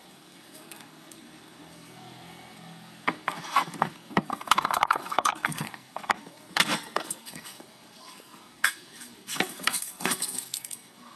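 Irregular light clicks and rattles, like small metal objects jangling, starting about three seconds in and coming in clusters, with a faint low hum before them.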